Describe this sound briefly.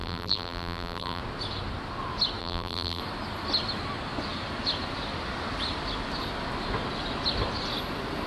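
Gull chicks peeping.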